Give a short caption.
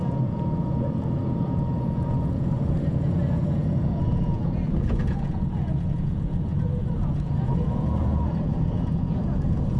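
Interior sound of a 2009 MAN 18.310 HOCL-NL city bus under way.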